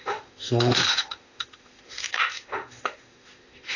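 A few light clicks and a short scrape from handling a snap-off utility cutter against corrugated plastic hose, one click ringing briefly near the end.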